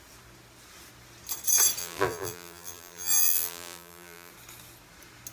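A few short rustling handling sounds, from hands working through long hair, about one and a half, two and three and a half seconds in, over a faint steady hum.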